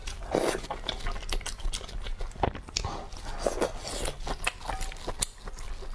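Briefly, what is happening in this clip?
Close-miked eating of spicy noodle soup: noodles slurped in several louder swells, with many small wet chewing and mouth clicks between them.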